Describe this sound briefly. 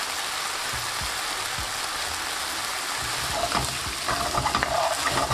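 Stock sizzling in a hot non-stick wok of steamed vegetables as they are glazed.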